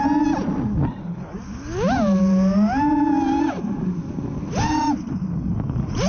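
Motors of a 7-inch FPV quadcopter (2508 1200 kV brushless motors with three-blade 7-inch props), heard from the camera on board and whining with a pitch that rises and falls with the throttle. The whine drops off for about a second near the start, climbs back and holds, then two short, sharp throttle punches spike the pitch near the end.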